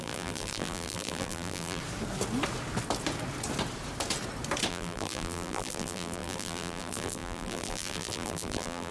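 Footsteps climbing stone steps: several people's shoes striking the stairs about twice a second, as sharp knocks over steady outdoor background noise.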